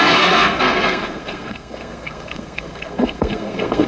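A loud burst of noise fades away over the first second and a half. Then a cheap wind-up alarm clock inside a wooden box ticks faintly and steadily, about four to five ticks a second, with a couple of knocks from the box being handled near the end.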